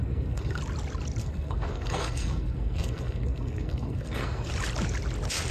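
Water splashing and streaming off as people wade chest-deep and haul up dripping clumps of water weed by hand. There is a sharp slap about five and a half seconds in, over a steady low rumble.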